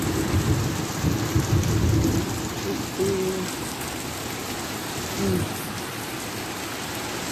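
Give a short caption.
Steady rain falling on wet paving and garden.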